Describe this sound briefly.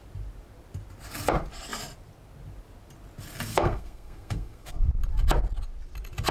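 Kitchen knife chopping a peeled potato on a wooden cutting board.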